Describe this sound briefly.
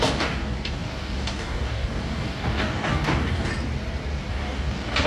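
Heavy construction machinery engine running steadily, with several sharp metallic clanks and knocks at irregular intervals.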